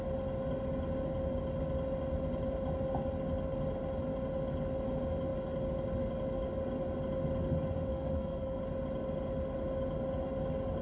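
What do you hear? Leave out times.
Steady running noise of a train moving along the track, heard from inside the leading cab: a constant low rumble with a steady hum over it and a few faint clicks.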